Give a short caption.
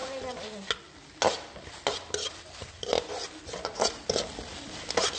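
Metal spatula and slotted spoon scraping and clacking against an aluminium wok as chicken feet are stir-fried in a fish-sauce and lemongrass glaze, with a soft sizzle underneath.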